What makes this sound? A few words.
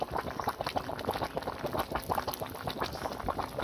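boiling curry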